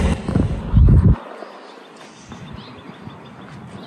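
Wind buffeting and handling noise on a hand-held phone microphone outdoors, swelling about a second in, then cutting off abruptly to a faint background hiss.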